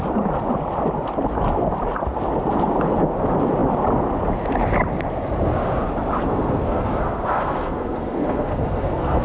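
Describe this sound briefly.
Wind buffeting a camera microphone over water splashing and sloshing around a surfboard in the surf.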